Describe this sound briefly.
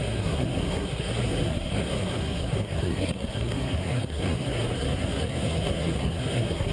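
Honda VFR800 motorcycle cruising at steady speed: a constant rush of wind and road noise on a camera mounted low by the front wheel, with the bike's V4 engine running underneath.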